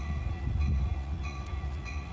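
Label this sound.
crossing bell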